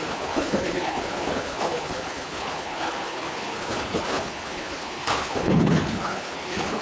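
Indistinct chatter of many people training in a karate class, with a short knock a little after four and a half seconds in and then a loud, heavy thump just after it.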